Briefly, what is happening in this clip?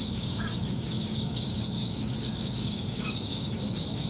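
Steady, high-pitched chorus of insects, like crickets, with a few brief, faint bird chirps scattered through it.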